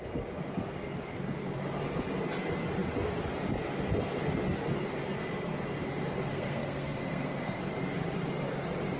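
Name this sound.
machinery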